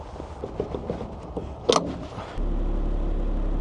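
A few light clicks and one sharp knock, then a semi truck's engine rumble cuts in abruptly about two-thirds of the way through and holds steady.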